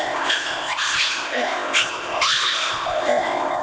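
Lemur mating calls: a series of rising calls, repeated about once a second over a rough, breathy background.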